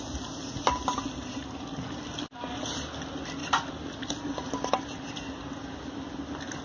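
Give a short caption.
Wooden spatula stirring and scraping a thick mutton curry in a clay pot, with light sizzling and scattered knocks of the spatula against the pot over a steady low hum.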